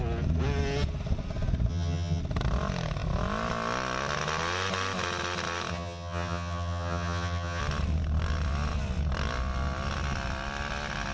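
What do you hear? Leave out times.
Dirt bike engine revving up and down in quick repeated blips while the bike stands, over a steady low rumble.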